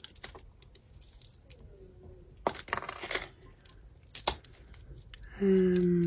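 Costume jewellery being untangled by hand from a pile: metal and shell pieces clicking and clinking, with plastic bag crinkling, and two sharp clicks. Near the end a short low hum that falls slightly in pitch.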